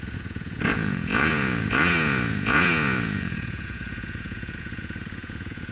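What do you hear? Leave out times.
Motocross dirt bike engines idling.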